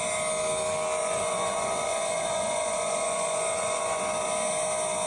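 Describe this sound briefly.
VFD-driven CNC router spindle running free at about 8,600 to 9,400 rpm, a steady whine of several tones.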